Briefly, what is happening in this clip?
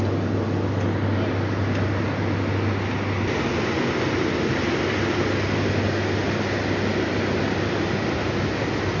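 A steady machine drone with a constant low hum under a broad rushing noise.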